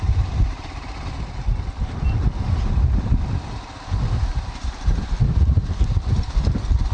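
Motorcycle on the move with heavy, gusting wind buffeting on the microphone.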